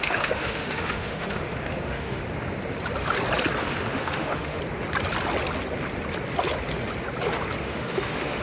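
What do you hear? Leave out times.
A person in waders sloshing through shallow river water, with irregular splashes over the steady rush of the stream.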